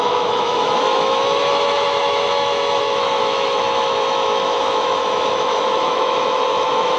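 A 7-inch FPV quadcopter's motors and propellers whine in flight at a steady pitch. The pitch rises slightly about half a second in, over a hiss of rushing air.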